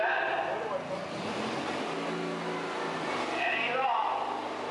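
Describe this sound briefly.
Small garden tractor engine running under load as it tries to pull a weight sled that is too heavy for it.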